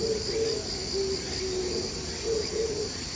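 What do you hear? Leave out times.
Insects chirring steadily in a high, fine pulsing trill.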